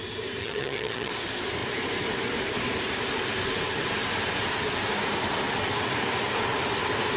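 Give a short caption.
Mat '54 'Hondekop' electric multiple unit passing along the track.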